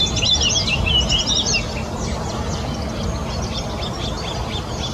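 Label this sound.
bird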